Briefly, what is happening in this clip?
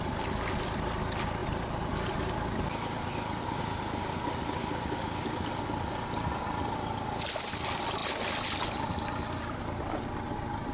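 Honda 30 hp four-stroke outboard running steadily at trolling speed.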